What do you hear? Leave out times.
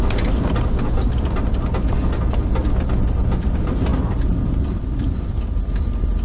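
Motorhome cabin noise while driving: a steady low road-and-engine rumble.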